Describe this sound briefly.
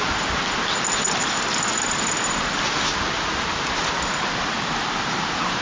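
Steady rush of a shallow river running over gravel.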